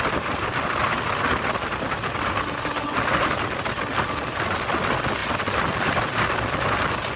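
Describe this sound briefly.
Moving passenger train heard from an open coach window: a steady rush of wind and wheel-on-rail rolling noise, with many short clicks and knocks from the wheels running over the track.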